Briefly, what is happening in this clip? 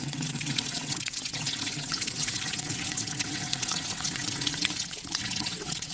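Shower water spraying steadily, an even hiss, with faint low steady tones underneath.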